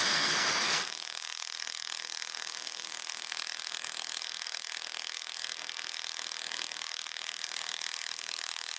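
Erbium YAG laser (Fotona SP Dynamis, R08 handpiece) firing a rapid 40 Hz pulse train in SP mode while ablating a seborrheic keratosis from the skin: a steady, fast-pulsing hiss. A louder hiss fills the first second.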